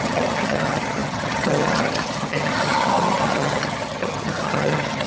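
Wooden spatula stirring half-cooked rice with potatoes and chickpeas in a non-stick pot, scraping through the wet rice with a few sharp knocks against the pot. Under it the cooking water simmers steadily.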